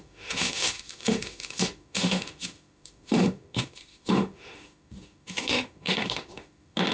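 Octal valve sockets and their metal retaining clips clicking and clattering as they are handled and laid out on a table, in irregular knocks a few times a second.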